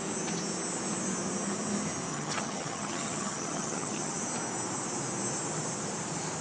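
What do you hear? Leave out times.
Steady high-pitched buzzing of insects in the summer trees, holding at one level without a break.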